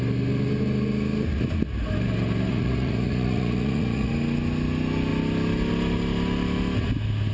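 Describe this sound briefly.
Yamaha YZF-R1's inline-four engine heard from the rider's seat with wind rush.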